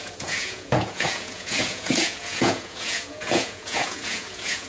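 Metal spatula scraping and clinking against a steel kadai while stirring dried red chillies, curry leaves and coriander seeds as they roast in a little coconut oil for rasam powder. The scrapes come irregularly, every half second to a second.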